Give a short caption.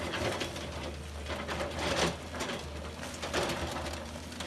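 Volvo EC210B LC crawler excavator's diesel engine running steadily under load while its bucket digs into a fractured rock face, with frequent cracks and clatter of breaking stone and rock falling onto the rubble pile.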